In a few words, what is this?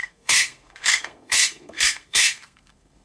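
toy gun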